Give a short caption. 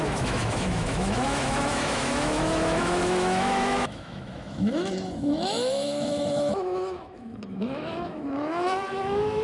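Rally car with a Ferrari engine swapped in, revving hard on a loose gravel stage: the engine note climbs and falls again and again with gear changes and throttle lifts.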